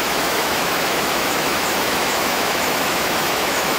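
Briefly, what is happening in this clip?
Steady, even rushing noise with no pitch.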